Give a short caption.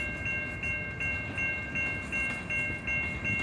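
Freight train cars rolling past on steel rails, a continuous low rumble with a regular pulsing clatter. Steady high ringing tones run throughout, consistent with a level-crossing warning bell.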